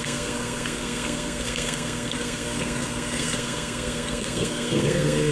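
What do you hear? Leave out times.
Metal spoon scooping mango into a clear plastic blender cup.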